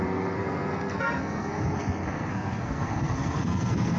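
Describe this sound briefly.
Road traffic climbing a steep mountain road: a heavy truck's engine labouring uphill, mixed with passing cars and motorcycles, with horn toots.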